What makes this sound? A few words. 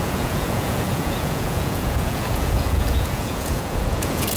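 rooftop tent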